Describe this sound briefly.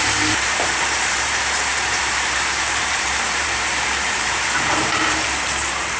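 Chopped onion and garlic sizzling in oil and soy sauce in a wok, a steady hiss.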